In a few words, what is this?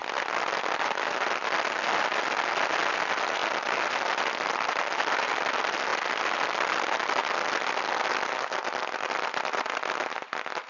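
firecrackers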